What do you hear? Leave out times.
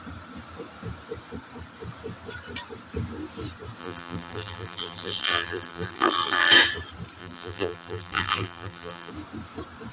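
Steel ladle clinking and scraping against a non-stick kadhai and a serving plate as thick rabri is spooned out, mostly faint.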